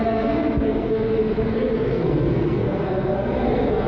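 Steady low hum of a diesel coach idling at the platform, with held tones over a rumble. A single low thump comes about a second in.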